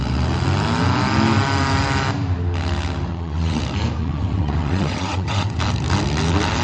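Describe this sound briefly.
Several demolition derby cars' engines revving up and down, with repeated crashes of metal on metal.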